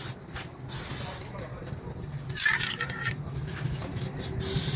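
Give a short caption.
Aerosol spray paint cans hissing onto a wall in short and longer bursts, stopping and starting many times as graffiti letters are filled in.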